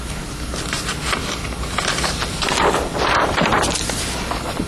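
Sheets of paper being handled and shuffled, a run of light rustles and taps, busiest about two to three seconds in, over a low steady hum.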